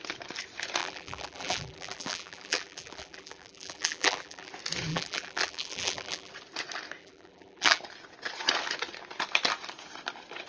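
Clear plastic wrapping crinkling as it is peeled and worked off a small box by hand, in quick irregular crackles with a sharper crackle about seven and a half seconds in.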